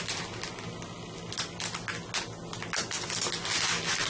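Fingernails picking and scratching at the edge of the red backing liner on a strip of double-sided sticky strip, with light paper crinkling: scattered small ticks and scrapes that come in little clusters. The liner is stubborn to lift.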